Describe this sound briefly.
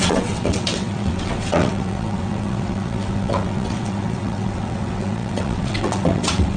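A cat pawing and bumping against a glass sliding door, making scattered knocks and taps, over a steady low hum.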